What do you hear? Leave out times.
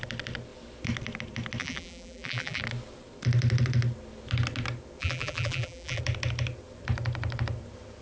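Typing on a Mode Envoy mechanical keyboard with factory-lubed Matcha Latte switches, Mode Tomorrow keycaps and no case foam, sitting on a bare desk without a mat.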